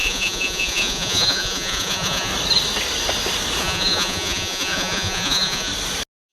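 Forest ambience with insects calling over a steady low background noise. A quick run of high chirps, about eight a second, stops about a second in, and a short high call repeats roughly every second and a quarter. The sound cuts off suddenly about six seconds in.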